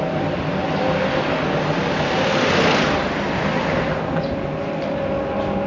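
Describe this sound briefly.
Riding noise from an electric-assist bicycle moving along a street: a steady mid-pitched whine under road and wind noise.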